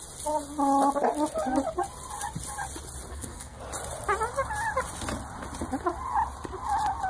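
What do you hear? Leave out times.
Several chickens clucking, short calls coming in clusters throughout.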